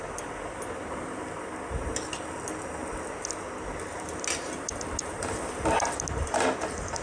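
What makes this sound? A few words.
spatula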